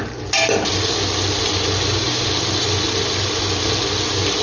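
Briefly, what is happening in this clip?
Metal ladle stirring a masala in a pressure cooker.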